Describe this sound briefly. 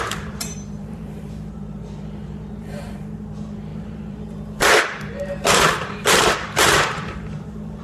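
Sharp knocks.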